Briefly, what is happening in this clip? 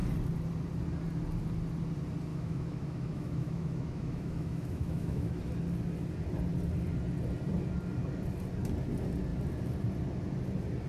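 Siemens S70 light rail car running at speed, heard from inside the car.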